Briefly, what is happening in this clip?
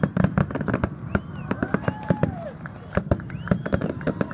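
Aerial fireworks shells bursting in quick succession over the water, a dense run of sharp bangs and crackles.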